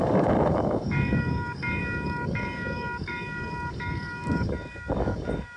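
Railroad crossing warning bell starting to ring about half a second in, a steady clanging of about one and a half strokes a second: the crossing signals have just activated for an approaching train. Wind buffets the microphone, loudest at the start.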